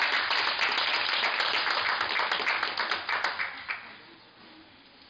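Small crowd clapping, a dense patter of hand claps that dies away about three and a half seconds in.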